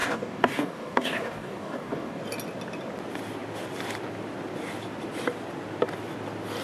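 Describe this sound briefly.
Dry corn husks crackling and rustling as they are handled and scraped with a thin metal blade on a wooden board.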